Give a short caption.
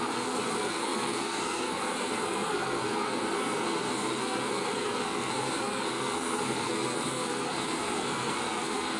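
Twin Pratt & Whitney PW127M turboprops of an ATR 72-600 running as it taxis: a steady propeller drone with a few held tones.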